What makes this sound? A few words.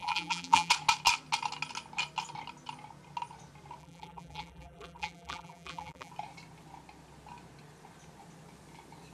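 machete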